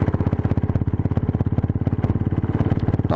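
Motorcycle engine with an aftermarket exhaust running steadily while riding, a rapid, even beat of exhaust pulses.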